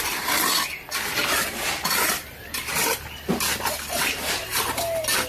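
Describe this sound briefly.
A trowel scraping and tapping in wet concrete in a trench: an irregular run of short scrapes and knocks.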